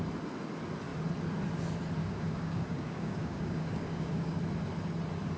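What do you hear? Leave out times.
Road vehicle driving.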